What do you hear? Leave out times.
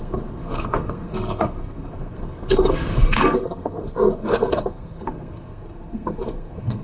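Light clicks, taps and scrapes of metal and plastic as Schuko socket inserts are screwed and fitted onto a metal mounting frame. The sounds come irregularly.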